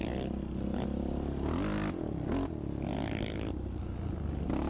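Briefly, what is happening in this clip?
Yamaha Raptor 700R quad's single-cylinder four-stroke engine, fitted with an aftermarket Monster exhaust, revving up and down repeatedly as it is ridden through sand, its pitch rising and falling with each throttle change.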